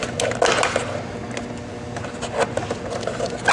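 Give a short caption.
Small screwdriver scraping and prying a rubber wire grommet out of the back of a plastic speaker box: irregular clicks and scrapes.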